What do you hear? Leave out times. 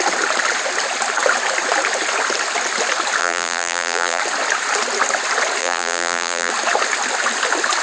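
Small forest brook trickling and burbling over rocks, a steady rushing murmur throughout.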